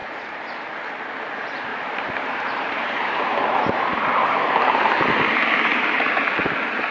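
A passing train: a steady rumbling rush that grows to its loudest in the middle and drops away suddenly near the end.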